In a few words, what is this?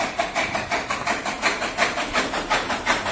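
machine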